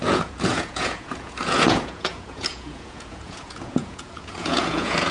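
Utility knife cutting through carpet in several short scratchy strokes, loudest about two seconds in, then a longer continuous cut near the end.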